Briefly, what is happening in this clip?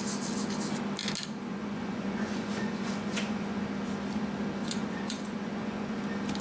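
A plastic spoon scraping and rubbing against the inside of a thin plastic cup, with light clicks of the spoon and a small copper-clad board knocking on the cup. The scratchy rubbing comes in two stretches, a long one early and a shorter one later, over a steady low hum.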